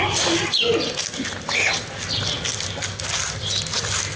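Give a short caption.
A tortoise biting and tearing fresh green leaves.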